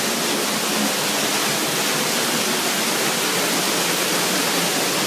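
Spouting Rock waterfall heard from close beneath the fall: a loud, steady rush of water gushing out of the cliff and pouring down.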